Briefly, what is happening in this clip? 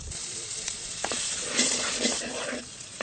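Butter melting and sizzling in a hot pot as a wooden spatula pushes it around.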